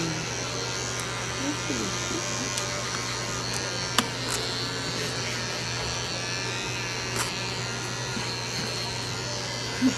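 Small electric pet clipper running with a steady buzz, trimming the overgrown hair between a cat's paw pads. Two sharp clicks about four and seven seconds in.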